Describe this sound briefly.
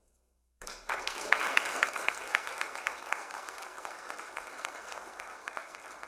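A seated audience applauding.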